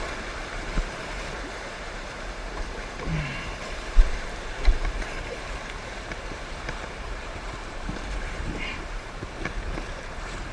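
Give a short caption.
Rushing whitewater of a shallow, rocky creek riffle churning around a kayak.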